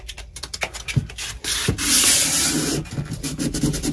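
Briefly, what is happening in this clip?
A countertop being hand-sanded with a sheet of 220-grit sandpaper to take the gloss off before painting.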